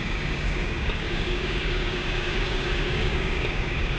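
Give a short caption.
Steady rush of air around the canopy and cockpit of a Schleicher ASK 13 two-seat glider in unpowered flight, with a brief low knock just after it begins.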